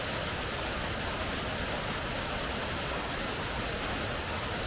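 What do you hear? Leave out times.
Falling water from a waterfall and its cascading stream.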